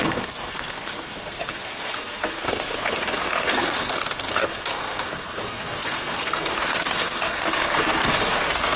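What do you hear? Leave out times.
Small waves lapping and sloshing against a wooden log raft on open sea, in irregular splashes.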